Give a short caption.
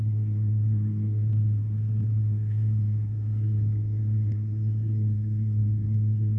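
Honda Civic's engine idling steadily, a loud, even low hum from the exhaust.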